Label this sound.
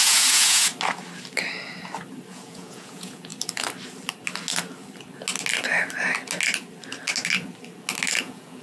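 spray bottle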